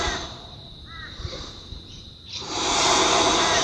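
A man breathing out deeply through pursed lips, twice, each a long rush of air: the first fades out about half a second in, the second starts about two and a half seconds in.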